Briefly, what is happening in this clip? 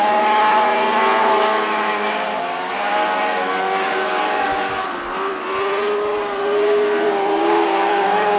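Several motorcycle-engined sprint cars, Suzuki GSX-R 1000 inline-fours, running at high revs around a dirt oval.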